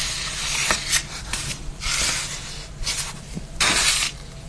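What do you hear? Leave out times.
Paper and cardstock rustling and sliding on a tabletop as the sheets are handled and moved, in several separate swishes.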